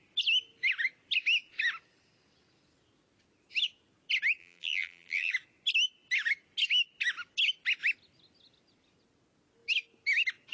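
Black-headed grosbeak singing: quick gliding whistled notes, about two a second, in three phrases separated by pauses of about two seconds.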